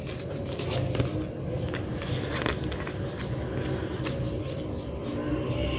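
Glossy photobook pages being handled and turned, with soft paper rustles and a few light taps and flicks.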